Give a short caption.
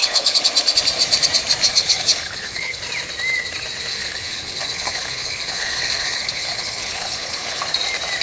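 Gauge IIm live-steam garden railway locomotive running.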